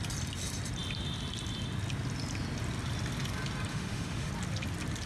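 Hot oil sizzling and crackling around two sticky-rice-coated chicken legs deep-frying in a wok, over a steady low rumble.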